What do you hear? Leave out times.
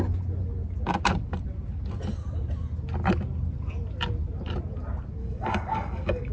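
Scattered light clicks and knocks of a marine compass being worked by hand into its mount in a wooden bulkhead, over a steady low hum.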